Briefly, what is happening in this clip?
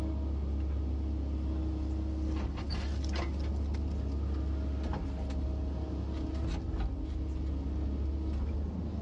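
Kobelco SK135SR excavator's diesel engine running steadily under load, heard from inside the cab, with a hydraulic whine that comes and goes as the boom and bucket work the mud. Scattered short knocks and clanks.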